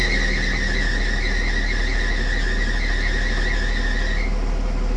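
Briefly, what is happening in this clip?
Caterpillar D6D dozer's six-cylinder diesel cold-starting.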